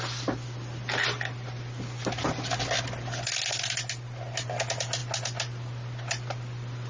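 Small clicks and taps of objects being handled on a workbench, including a quick run of about ten rapid clicks around three and a half seconds in and a looser string of ticks just after, over a steady low hum.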